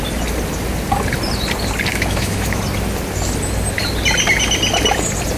Porte-Joie, France - Eurasian wren
An eurasian wren is singing and a boat is passing by on the Seine river.
22 September